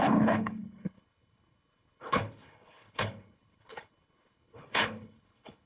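Rusted pistol parts knocking against metal as they are handled and set down in a metal tray: a loud clank with a short ring at the start, then five or six lighter knocks about a second apart.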